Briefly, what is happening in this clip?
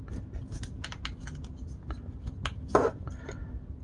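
Hard plastic parts of an Acid Rain Waterstrider toy walker clicking and rubbing as its legs and joints are folded and handled.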